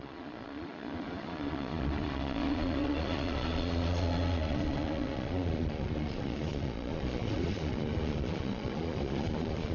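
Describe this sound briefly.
Diesel-hauled freight train passing close by.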